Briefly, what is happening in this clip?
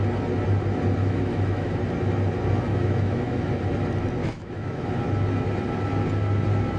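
New Holland LB115.B backhoe loader's diesel engine and drivetrain running steadily under way on the road, heard from the cab, with a steady whine over the engine drone.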